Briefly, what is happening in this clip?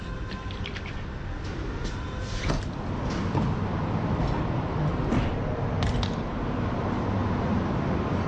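Steady hum of spray-booth or workshop air machinery.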